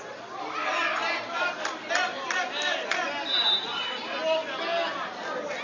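Indistinct chatter of many spectators in a large hall, with a few sharp clicks about one and a half to two and a half seconds in and a brief high tone just after the middle.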